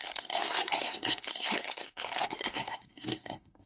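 A Topps baseball card pack's crinkly wrapper being torn open and crumpled by hand: a dense run of crackling for about three and a half seconds, then a few faint rustles.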